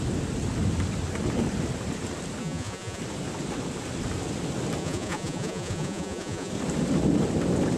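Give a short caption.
Thunder rolling and rumbling again and again over steady rain.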